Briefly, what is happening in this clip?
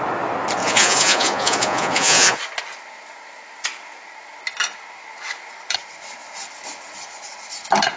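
A kitchen knife cutting a potato on a wooden cutting board: scattered knocks of the blade on the board.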